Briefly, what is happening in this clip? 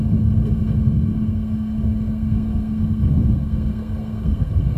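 Powered roof and door of the Rolls-Royce 103EX concept car opening.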